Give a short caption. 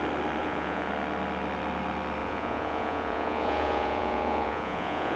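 Paramotor's two-stroke engine and propeller running in flight, the engine note dropping and picking up again as the throttle changes.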